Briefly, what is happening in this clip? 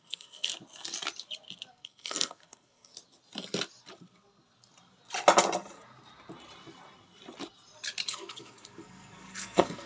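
Raw cabbage being cut around its core with a knife and its leaves snapped and peeled off the head: irregular crisp crunches and cracks.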